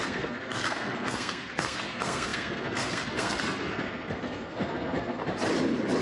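Small-arms gunfire: a run of single shots about two a second, then a pause and two more shots near the end, over a continuous noisy rush.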